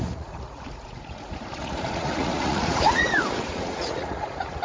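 Sea surf washing onto the beach, a steady rush that swells in the middle, with a brief high call about three seconds in.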